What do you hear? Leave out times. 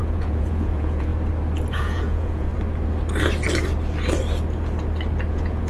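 Close-up eating sounds of a golden kiwi being scooped with a spoon and bitten from its skin: chewing.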